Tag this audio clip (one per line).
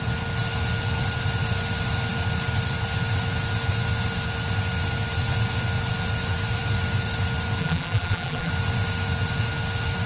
airflow
fan
field-recording
industrial
ventilation